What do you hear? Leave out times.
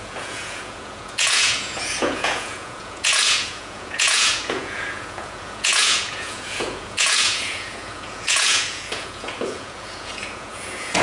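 High-heeled shoes clicking on a hardwood floor.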